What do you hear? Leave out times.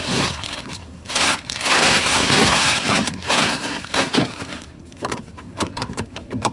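Plastic bags of ice crinkling and rustling as a salmon is packed into a boat's cooler, with scattered knocks.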